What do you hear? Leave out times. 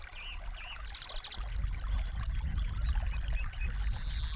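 Small stream of water pouring and trickling over rocks.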